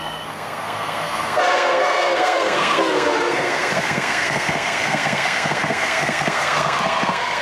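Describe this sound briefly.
Amtrak electric passenger trains on the Northeast Corridor.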